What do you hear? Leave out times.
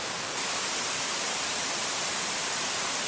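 Waterfall pouring into a rock pool: a steady rush of falling water.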